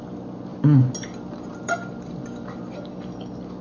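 Fork clicking and scraping against a bowl as noodles are twirled and lifted, a few light clicks in all. About a second in, a short hummed voice sound.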